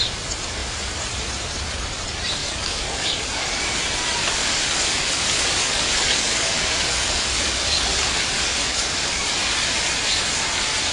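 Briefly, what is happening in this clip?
Nature ambience: a steady rushing noise like wind or running water, with scattered short bird chirps over it, two of them louder than the rest.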